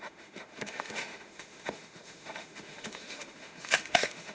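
A utensil mashing and mixing butter into flour, oats and brown sugar in a bowl: irregular taps and scrapes, with two sharper knocks near the end.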